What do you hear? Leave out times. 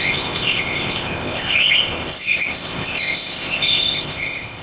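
A chorus of small songbirds chirping and calling, with a few short, steady high whistles among the chirps.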